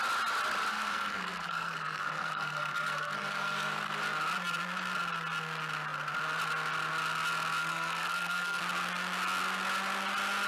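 Mazda MX-5 race car's four-cylinder engine, loud inside the cabin at racing revs. About a second in the note drops as the car eases off through a corner, holds lower with a brief blip partway, and climbs again near the end as it accelerates out.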